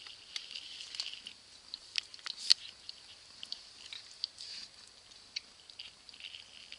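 Kittens' paws and claws tapping and scratching on a wooden floor as they play-fight: irregular light clicks and patters, the sharpest a little over two seconds in, over a faint steady high hiss.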